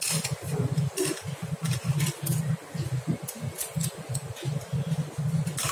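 Knitting needles clicking and tapping against each other at an irregular pace as plain (knit) stitches are worked, with soft rustling of the yarn underneath.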